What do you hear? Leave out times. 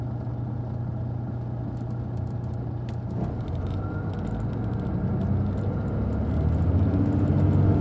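The Detroit Diesel Series 60 diesel of a 2002 MCI D4500 coach, heard from inside the bus. It runs steadily.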